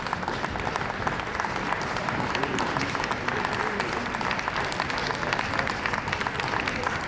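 Audience applauding steadily: a dense, even patter of many hands clapping in support of their favourite finalist.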